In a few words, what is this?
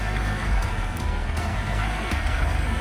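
car engine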